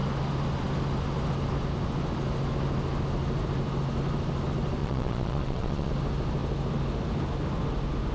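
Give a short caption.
Helicopter in flight: a steady, loud drone of rotor and engine that holds unchanged throughout, with a strong low hum under a broad rushing noise.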